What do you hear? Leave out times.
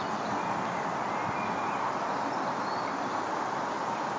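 Steady outdoor background hiss.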